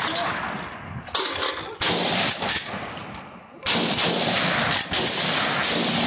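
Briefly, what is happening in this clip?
Rifle fired rapidly, shot after shot, each with a long echo.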